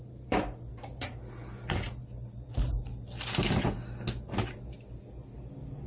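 Clicks and knocks of plastic spoons and small items being handled on a stainless steel sink, about half a dozen in all, with a plastic bag rustling briefly a little past halfway.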